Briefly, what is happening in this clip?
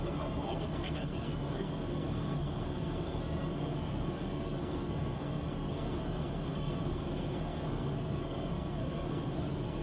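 Inside a 2003 New Flyer DE40LF diesel-electric hybrid bus (Cummins ISB diesel with Allison EP40 hybrid drive) on the move: a steady drone with road noise and a constant high whine, and a few brief rattles.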